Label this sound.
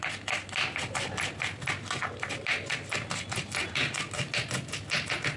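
knife chopping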